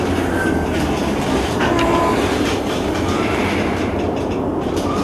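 Running noise of a JR East E233-1000 series commuter train heard from the cab of its unpowered leading car: a steady rumble of wheels on rail with no traction-motor sound, and faint short squeals from the wheels now and then.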